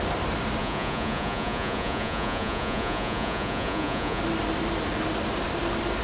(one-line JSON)
{"title": "workum, het zool: marina, berth h - the city, the country & me: marina, aboard a sailing yacht", "date": "2011-06-29 00:25:00", "description": "rain water dripping off\nthe city, the country & me: june 29, 2011", "latitude": "52.97", "longitude": "5.42", "altitude": "1", "timezone": "Europe/Amsterdam"}